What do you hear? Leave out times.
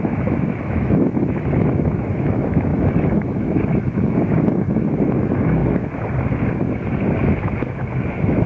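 Strong wind buffeting the microphone over the rush and slap of choppy waves against a sit-on-top kayak's bow as it rides through rough water.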